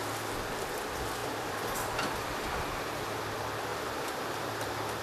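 Water boiling in a commercial noodle cooker with mesh baskets, a steady bubbling hiss over a low hum, with a short metal click near the start.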